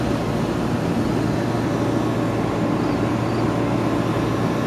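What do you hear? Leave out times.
Metro-North M7A electric multiple unit standing at the platform with a steady hum from its onboard equipment.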